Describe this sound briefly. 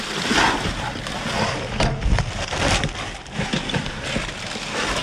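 Plastic trash bags being rummaged through by hand.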